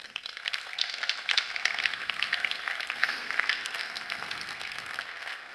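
Audience applauding. It starts under half a second in, builds quickly, and fades toward the end.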